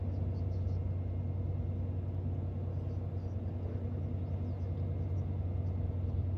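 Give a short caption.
Diesel locomotive of a stopped NJ Transit commuter train idling with a steady low hum.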